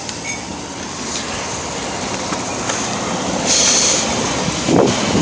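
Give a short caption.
Road traffic passing.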